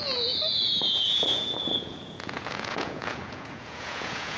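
Fireworks going off: a high whistle slides down in pitch over the first two seconds. Scattered pops and a stretch of crackling follow, with a sharp bang near the end.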